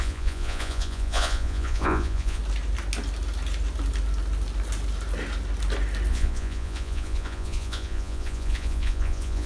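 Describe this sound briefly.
Rats scrabbling about, claws clicking and scratching on tile, brick and glass jars, as a scatter of faint crackles over a steady low hum.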